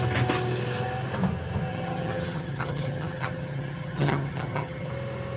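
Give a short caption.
Caterpillar 236 skid steer's diesel engine running steadily under load with a steady whine over it, as the loader grades dirt with its bucket.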